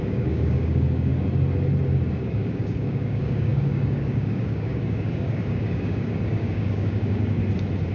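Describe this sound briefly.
Steady low rumble of a moving road vehicle's engine and tyres, heard from on board. The low drone rises and eases a little as it drives.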